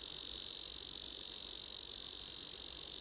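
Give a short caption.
Ezo cicada (Lyristes japonicus) singing a loud, steady, unbroken buzz.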